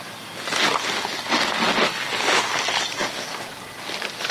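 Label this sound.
soil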